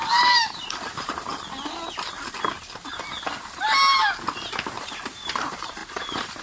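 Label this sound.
goose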